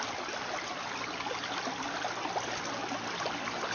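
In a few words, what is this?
airport ambience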